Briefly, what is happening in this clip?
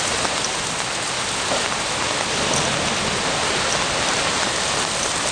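Steady rushing of floodwater pouring into a washed-out roadbed.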